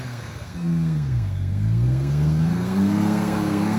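Toyota Tacoma pickup's engine revving under load as the truck drives out of deep mud; the engine note dips about a second in, then climbs steadily.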